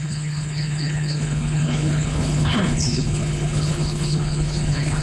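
Crickets chirping in short, evenly paced high pulses, with a high falling call repeating every few seconds, over a steady low hum. A brief knock or rustle about halfway through is the loudest sound.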